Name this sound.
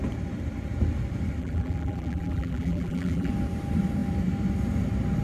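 diesel railcar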